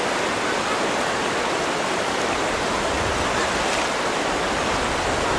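Steady rush of a shallow rocky river running over stones and small rapids.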